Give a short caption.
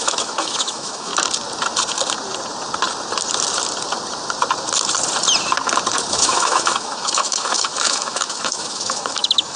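European greenfinches at a mesh bag of peanuts: irregular sharp taps and clicks of pecking, with wing flutters and scrabbling on the wooden perch.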